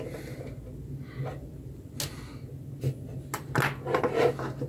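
A few knocks and clicks as the metal case of a solder and rework station is handled and turned over on a wooden bench, the sharpest knock about four seconds in, over a steady low hum.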